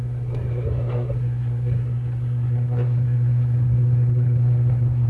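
Steady low machinery drone at an even pitch, with a few faint light clicks over it.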